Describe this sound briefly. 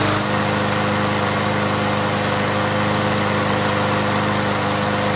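Briggs & Stratton single-cylinder four-stroke engine on a push mower, running steadily just after starting, its pitch shifting slightly a few times. It follows a poor startup, which the owner puts down to a blockage in the uncleaned carburetor starving the fuel flow.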